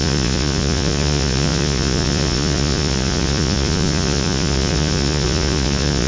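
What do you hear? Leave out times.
Helicopter in flight: a steady, loud din of rotor and engine noise with a low hum and a thin high whine above it, unchanging throughout.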